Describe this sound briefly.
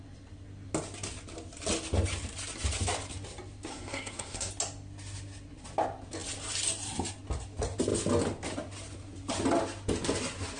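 A PFS-300 impulse bag sealer being unboxed: cardboard box flaps and paper packing rustling and scraping, with scattered knocks and clatter as the metal sealer and the box are handled and set down.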